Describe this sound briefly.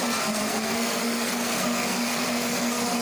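Grass chopper driven by a small engine running fast and steady, with a constant hiss of stalks being shredded.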